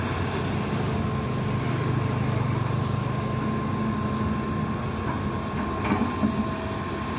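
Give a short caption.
Diesel engines of two hydraulic crawler excavators, a Hitachi and a Sumitomo, running steadily under load while digging, a continuous drone with a whine that comes and goes.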